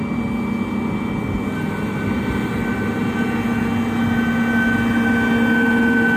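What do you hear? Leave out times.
A railroad tamper with a ballast regulator close behind, running on the adjacent track as they pass close by. The engine noise grows steadily louder.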